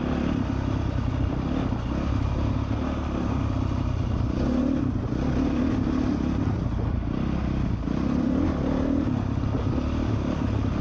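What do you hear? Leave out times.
2013 Honda CRF450R's single-cylinder four-stroke engine running as the dirt bike rides rough single track, rising and falling with the throttle, with several brief louder bursts of throttle.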